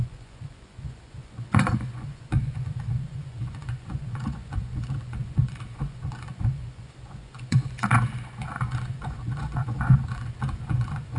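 Hand-tool work on an exhaust manifold clamped in a bench vise while its oxygen sensors are loosened and removed. There are two sharp metal knocks, one about a second in and one about eight seconds in, and light metallic clicks and rattles in between and after, over a steady low rumble.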